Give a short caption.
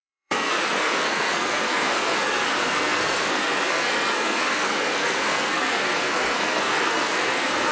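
Waterfall water rushing in a steady, unbroken hiss.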